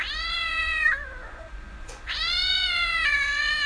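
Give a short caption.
Three animal recordings in turn. First, a flock of chickens in a poultry shed, a steady busy murmur of small calls.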